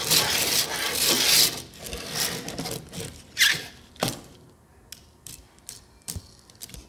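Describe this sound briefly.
Packaging being handled: a cardboard toy box opened and its thin plastic tray taken out, in a series of loud rustling, scraping and crinkling bursts with a few sharp knocks between them.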